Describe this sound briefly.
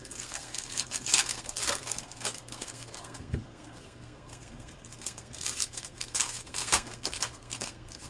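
Typing on a computer keyboard in bursts of quick clicks, with a little rustling in between, over a low steady electrical hum.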